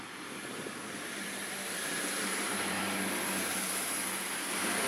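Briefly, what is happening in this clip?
Irish Rail 22000 Class diesel railcar running with a steady engine hum.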